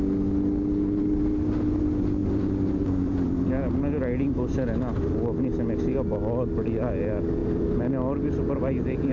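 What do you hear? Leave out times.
Honda CBR650F's inline-four engine running on the move at steady cruising revs. Its pitch slowly rises and falls with the throttle, with a few short dips that mark gear changes.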